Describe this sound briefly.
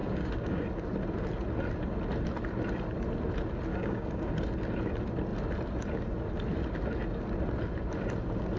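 Dishwasher wash cycle heard from inside the tub on the bottom rack: water from the spray arm pelts the camera and dishes in a steady loud rush, over a constant low hum from the pump, with scattered small ticks of drops striking.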